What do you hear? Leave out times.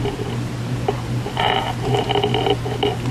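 Light handling noises of trading cards and a foil card pack being set down and picked up: scattered soft taps and rustles.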